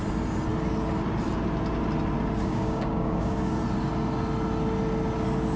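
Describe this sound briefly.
ASV RT-40 compact track loader running under load, heard from inside its cab. It gives a continuous engine and hydraulic drone with a steady whine, and a few scattered clanks and knocks as it works over broken concrete.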